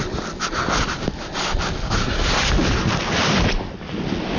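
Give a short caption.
Jacket fabric rustling and rubbing over the camera's microphone, with light handling knocks, as the angler moves in the boat; wind buffets the microphone.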